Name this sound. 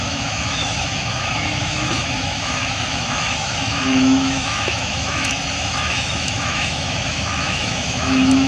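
engine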